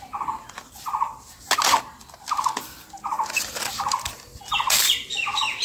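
Sharp clicks and knocks of plastic toy guns being handled, over a faint short chirping that repeats every half second or so.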